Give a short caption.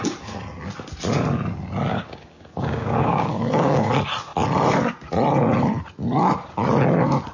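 Keeshond growling in rapid, irregular short bursts while play-wrestling with a cat, mouthing at it; a play growl, not aggression.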